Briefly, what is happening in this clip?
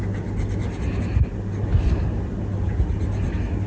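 Oil-based coloured pencil scratching across paper as a small area is coloured in.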